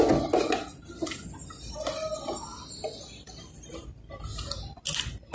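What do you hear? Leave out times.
Electric sewing machine stitching in short runs.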